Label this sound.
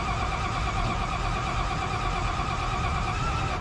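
tractor engine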